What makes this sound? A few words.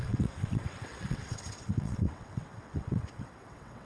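bird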